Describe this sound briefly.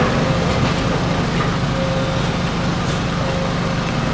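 Hydraulic demolition excavator's diesel engine running steadily as its grab works a pile of broken masonry blocks.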